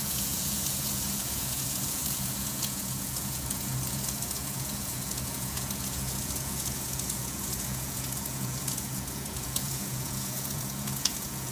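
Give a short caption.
Beef steak sizzling on the hot grate of a commercial charcoal-and-gas grill, with scattered small pops and crackles.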